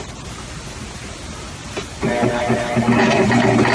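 Electric sewing machine starting about two seconds in and running steadily, a fast even run of stitches over a low hum, as it sews along the edge of a fleece hammock to close the turning hole. The first two seconds are near silence with a faint click.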